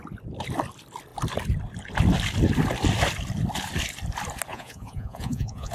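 River water splashing and sloshing against the side of a wooden boat as a hand line is hauled in and a hooked pufferfish is drawn to the surface, starting about half a second in with irregular splashes.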